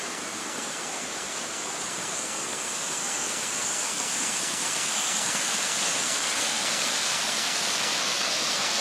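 Heavy flow of water pouring over a concrete river weir and churning into white water below: a steady rushing noise that grows gradually louder.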